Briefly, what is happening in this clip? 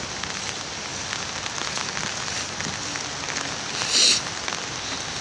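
Steady light rain with small ticks of drops falling.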